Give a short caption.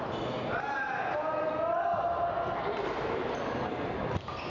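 Badminton play in a large gym: sneakers squeaking and feet landing on the hardwood court, with racket strikes on the shuttlecock, over a steady chatter of voices echoing in the hall.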